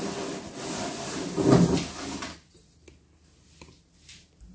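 Rustling and scraping as a section of an artificial Christmas tree is pulled out of its cardboard box, then a few faint knocks.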